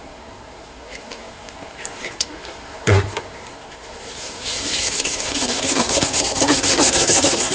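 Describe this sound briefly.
A coarse Scotch-Brite pad wet with Varsol is scrubbed back and forth over a rusty steel block.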